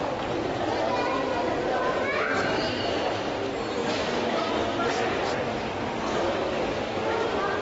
Soundscapes > Indoors
Shopping Mall
Old recording, made probably with phone, while shopping at the mall, most likely around February 2015 You can hear supermarket, the mall hallway and underground parkig lot sounds. Some highlights: #2:00 Supermarket PA, then some mic distortion #3:00 Waiting in line, then buying #5:20 Packing #6:00 Leaving supermarket, then mall hallway #6:40 Escalator ride to the underground parking lot
hall, shopping, mall